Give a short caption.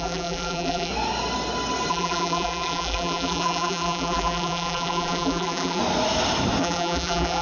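MARTA rapid-transit subway train running along an underground station platform.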